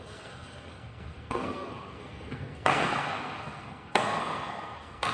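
Badminton rackets hitting a shuttlecock in a doubles rally: four sharp hits about a second and a quarter apart, each ringing on in the echo of a large hall.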